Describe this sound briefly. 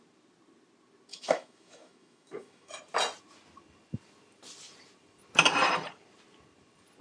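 A knife cutting lemons on a cutting board, a few scattered knocks and clicks.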